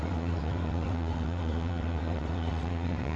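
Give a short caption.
Diesel engine of an eight-wheel tipper truck running steadily with a deep hum, driving the hydraulics as the tipper body is raised.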